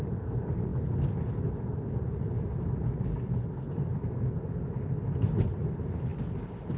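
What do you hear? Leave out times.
Steady low rumble of tyre and road noise inside a moving car's cabin, at about 38 to 39 mph.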